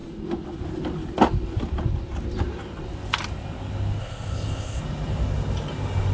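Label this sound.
hand tools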